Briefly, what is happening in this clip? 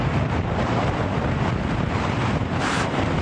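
Wind noise from air rushing over the onboard camera's microphone on a Sky Surfer RC glider gliding with its motor off: a steady rush with a few brief louder swells.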